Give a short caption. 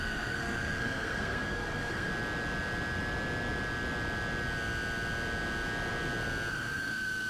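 Electric motor and propeller of a battery-powered radio-controlled FPV plane, heard loud from its onboard camera as a steady high whine over rushing wind noise.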